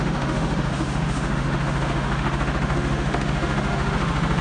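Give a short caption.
Helicopter flying low overhead.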